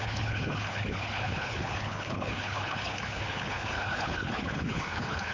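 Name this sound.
wind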